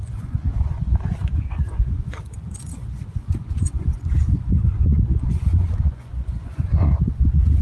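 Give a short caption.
Irregular, gusty low rumbling of wind buffeting the microphone.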